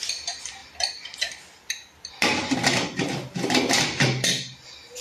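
A few light clinks of cookware, then a glass lid clattering and scraping as it is set onto a stainless steel cooking pot. The sound cuts off suddenly near the end.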